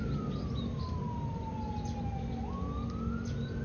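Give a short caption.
A siren wailing slowly up and down.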